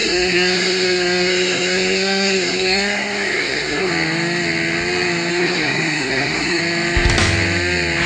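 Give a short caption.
Chainsaw running at full throttle while cutting a ventilation opening in a burning roof, its pitch dipping slightly several times as the chain bogs in the cut.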